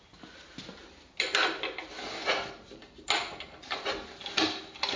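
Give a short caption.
Wooden boards being handled, knocked and set down on a drill press.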